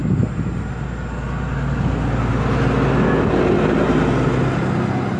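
A motor vehicle passing by on the road, its engine and tyre noise swelling to a peak about three to four seconds in, then fading.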